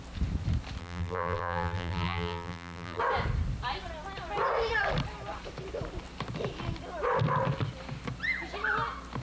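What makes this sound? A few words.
dog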